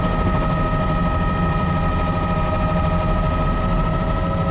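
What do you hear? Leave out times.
Bell 206 JetRanger helicopter in flight, heard from inside the cockpit: the steady whine of its Allison 250 turbine, several high tones held level, over a dense rumble of rotor and airflow.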